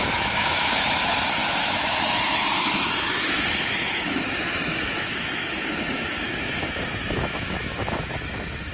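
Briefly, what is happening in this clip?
Turbine-powered model helicopter (Vario Hughes 500 with a JetCat PHT 3 gas turbine) running at flight power: a high turbine whine over the rush of the main rotor as it hovers low and sets down on grass.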